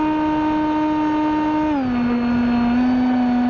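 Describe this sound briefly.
The motor and propeller of a model airplane whine steadily, heard from the camera on board, with a rush of wind underneath.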